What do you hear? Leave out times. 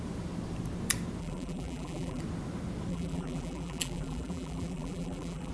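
Metal flip-top lighter being fidgeted with in the hands, its hinged lid clicking: four sharp, brief clicks spread apart, the last two in quick succession, over a low steady room hum.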